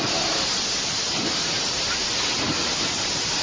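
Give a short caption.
Industrial onion peeling machine running, a loud, steady hiss of its compressed-air jets blowing the skins off, with occasional light knocks.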